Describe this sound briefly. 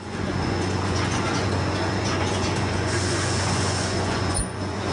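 Steady running noise of an automated film-cutting machine.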